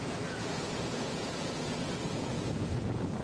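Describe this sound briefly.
Laverda M310MCS combine harvester running steadily under load while harvesting barley: engine and threshing machinery, with wind buffeting the microphone.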